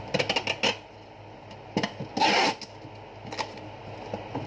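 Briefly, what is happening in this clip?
Packing tape being pulled off the roll in a series of short, loud rips as a cardboard box is taped shut, with hands pressing the tape down between pulls.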